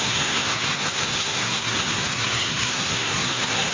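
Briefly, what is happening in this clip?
Torrential rain pouring steadily onto a flooded street, an even dense hiss with no let-up.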